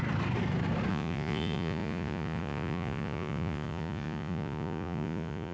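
Low, steady rumble of a motor vehicle engine nearby, slowly fading over the few seconds.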